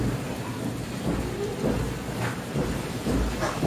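Cloth rustling and brushing as hands handle, lay out and smooth flat cut fabric pieces of a garment, in several irregular swishes.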